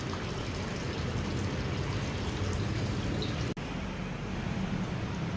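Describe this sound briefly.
Thin jets of water from a fish-shaped fountain spout and a pipe splashing into a koi pond.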